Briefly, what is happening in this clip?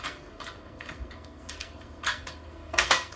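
Tools and gun parts being handled on a wooden table: a string of short clacks and clinks of hard plastic and metal.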